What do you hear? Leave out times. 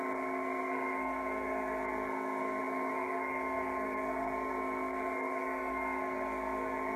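Steady electrical hum made of several fixed tones, unchanging in pitch and level.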